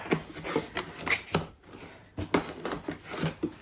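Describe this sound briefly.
Cardboard flaps of a boxed LEGO set being pulled open by hand.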